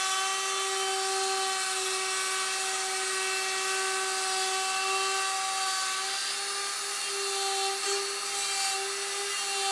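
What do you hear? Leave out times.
Ryobi electric router running at full speed with a steady high whine, cutting a 4-inch hinge mortise into the edge of a mahogany door through a hinge template.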